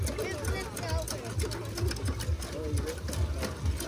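Children working cast-iron hand water pumps: repeated clacking of the pump handles and water splashing into the troughs, over crowd chatter.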